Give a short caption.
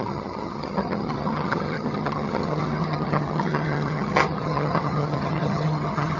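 LGB garden-scale rack-railway electric locomotive 22460 and its coaches running on model track, heard from on board: wheels clicking over the rails and the motor humming. The sound grows steadily louder.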